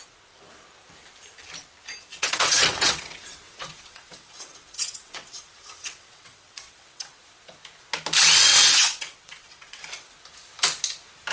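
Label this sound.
drill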